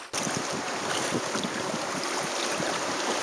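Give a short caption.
Steady rush of river whitewater and water splashing against a sit-on-top kayak's bow, with wind buffeting a bow-mounted microphone.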